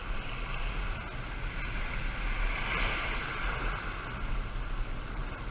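Surf washing in along the beach, with wind rumbling on the camera microphone; the wash swells about two and a half seconds in.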